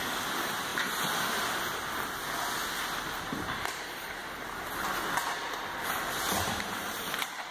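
Ice hockey skates scraping and carving on the rink ice, with a few sharp clacks.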